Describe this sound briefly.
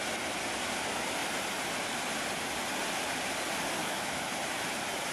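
Steady rush of water from Dry Falls, a waterfall on the Cullasaja River.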